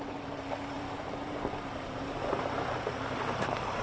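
Volkswagen Amarok pickup's engine running steadily at low revs as the truck crawls along a rough dirt track, with scattered small clicks that get busier near the end.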